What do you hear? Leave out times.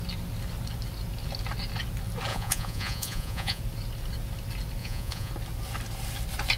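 A person chewing and biting food with faint, irregular small crunches and clicks, over a faint steady low hum.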